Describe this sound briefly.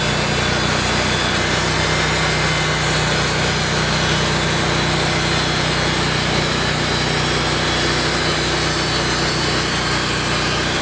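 Wood-Mizer LX150 band sawmill's gas engine running.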